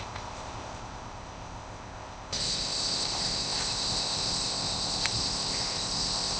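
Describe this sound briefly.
Steady high-pitched chorus of evening insects at a wooded pond.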